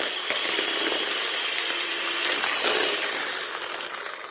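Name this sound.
hand mixer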